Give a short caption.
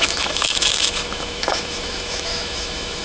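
Small clear plastic parts bag crinkling faintly as it is opened and handled, with a couple of sharp light clicks.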